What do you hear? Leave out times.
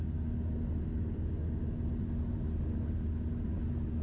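High-wing light aircraft's engine and propeller running steadily in cruise, heard from inside the cabin as a constant loud hum with a few fixed low tones.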